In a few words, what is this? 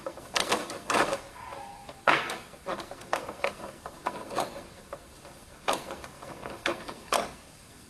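handling noise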